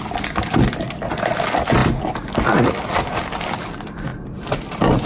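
Crinkling and rustling of cookie packaging being handled: a plastic-wrapped roll of cookies and a white paper tray, with a few sharp clicks and taps.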